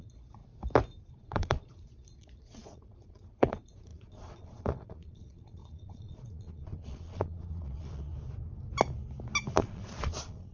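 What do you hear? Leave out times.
A shepherd-mix dog chewing and tearing at a woven-fabric stuffed toy, making irregular crunching and ripping sounds.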